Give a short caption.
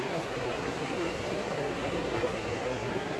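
Steady, even rushing noise with no rise and fall, strongest in the mid range.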